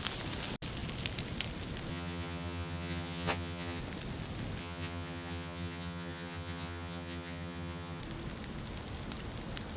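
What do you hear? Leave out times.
Wood fire crackling and chicken hearts sizzling on a hot stone slab.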